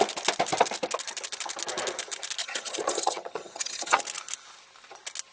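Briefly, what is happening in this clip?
Finger-pump mist spray bottle of isopropyl alcohol pumped over and over: a few spritzes.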